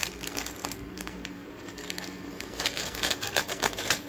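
Plastic courier mailer bag crinkling as it is handled and cut open with scissors. The crackling gets denser and louder near the end as the scissors work through the plastic.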